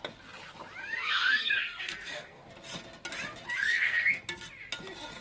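Metal ladle clinking and scraping against an aluminium cooking pot as a thick spinach-and-chicken curry is stirred. Two loud, high-pitched wavering cries stand out, about half a second in and about three and a half seconds in.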